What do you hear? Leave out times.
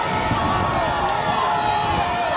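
Spectators in the stands shouting and cheering over one another through a running play.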